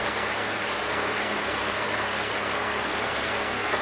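Steady hiss of rain falling on the barn's metal roof, with a faint low hum beneath.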